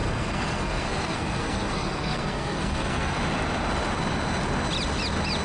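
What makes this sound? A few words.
bird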